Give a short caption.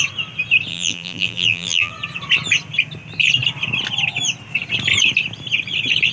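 A large flock of month-old country (nattu kozhi) chicks peeping together in a dense, continuous chorus, with separate chirps and calls rising out of it all through. A faint low steady hum runs underneath.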